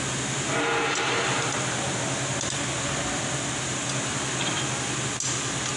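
Metal parts of a Toyota Hiace brake shoe assembly being handled: springs and the adjuster lever clicking against the shoe. A brief rushing scrape comes about half a second in, a quick double click a little later, and a single sharp click near the end, over a steady low hum.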